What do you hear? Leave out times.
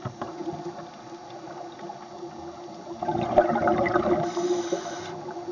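A scuba diver's regulator breathing underwater.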